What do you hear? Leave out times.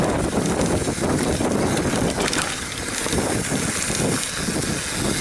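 Mountain bike ridden fast down a dry dirt singletrack.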